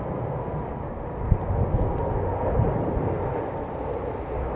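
Jet noise from a pair of BAC Strikemasters' Viper turbojet engines flying past in a display: a steady, distant rushing sound with a faint steady whine.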